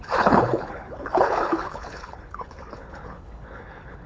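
A detectorist's sieve being washed in lake water: two splashing sloshes in the first two seconds, then quieter water sounds.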